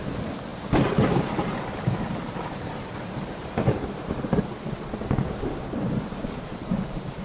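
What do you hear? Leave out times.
Thunderstorm.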